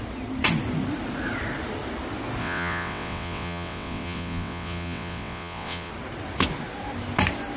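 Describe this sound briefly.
Sharp knocks at irregular intervals: five in quick succession.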